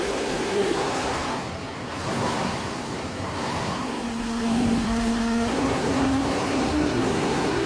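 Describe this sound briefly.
A 665 cubic inch (10.9 L) big-block Chevy stroker V8, carbureted and naturally aspirated, running on an engine dyno through open four-into-one dyno headers.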